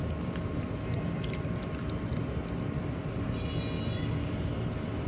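Raw chicken legs being squeezed and rubbed by hand in a wet yogurt marinade, with faint squelching clicks. Under it runs a steady low rumble with a faint hum.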